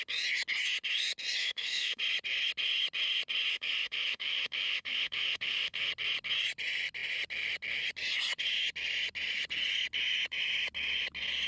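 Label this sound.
bird chick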